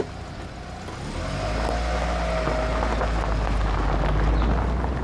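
A vehicle engine running steadily with a low rumble. It fades in and grows louder from about one and a half seconds in.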